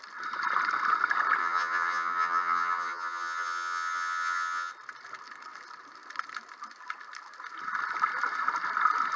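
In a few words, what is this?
scuba regulator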